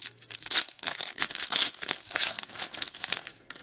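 Thin plastic wrapper of a retail hockey card pack crinkling as it is torn open and handled, the crackle dying away near the end.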